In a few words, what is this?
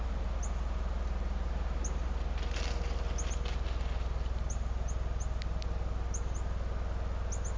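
songbird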